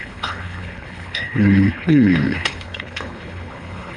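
Metal tongs clinking a few times against a stainless-steel pan of bubbling liquid nitrogen. Midway there is a short low vocal grunt that holds and then falls in pitch.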